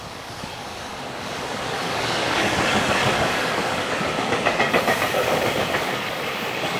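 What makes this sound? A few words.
freight train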